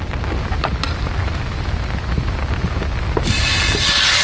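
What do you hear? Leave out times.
Steady rain with scattered drops tapping on fabric.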